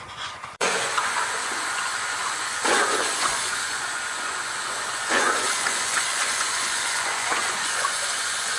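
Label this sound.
water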